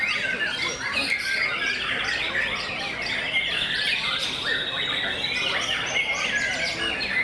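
A dense chorus of many caged white-rumped shamas (murai batu) singing at once, overlapping whistles, trills and quick phrases with no break.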